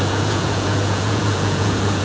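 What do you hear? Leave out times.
Steady low electrical hum, with small clicks and taps of metal tools on the work.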